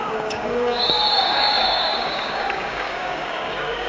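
Hall crowd chatter during a handball match, with a referee's whistle blown once: a steady high tone starting about a second in and lasting under two seconds.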